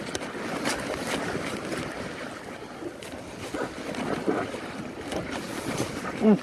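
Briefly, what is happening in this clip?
Choppy lake water slapping and splashing against an inflatable packraft as it is paddled through whitecaps, with wind buffeting the microphone in a steady rush.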